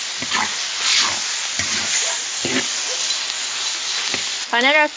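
Rice noodles, pork shreds and vegetables stir-frying in a hot iron wok: a steady sizzle with a scrape or toss of the spatula and chopsticks against the wok about every three-quarters of a second. A voice starts near the end.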